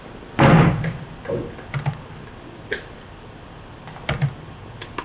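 Computer keyboard keys being pressed: scattered, irregular keystrokes, with one louder thump about half a second in.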